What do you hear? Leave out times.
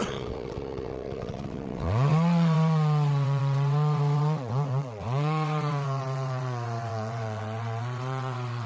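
Two-stroke chainsaw at full throttle cutting wood in two long cuts, the engine pitch sagging and recovering under load.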